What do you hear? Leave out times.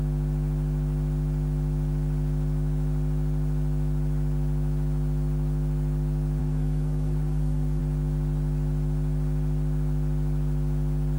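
Steady electrical hum: a low tone with several fainter overtones above it, unchanging throughout.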